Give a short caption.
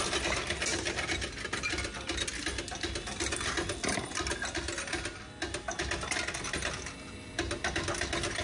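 Bank coin-deposit machine counting a handful of loose coins: a fast, continuous rattle and clink of coins running through the counting mechanism.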